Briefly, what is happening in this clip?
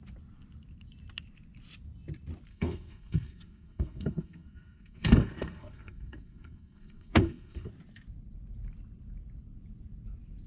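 A steady high-pitched drone of insects runs through the whole clip. Over it come scattered knocks and thumps of gear being handled in an aluminum jon boat.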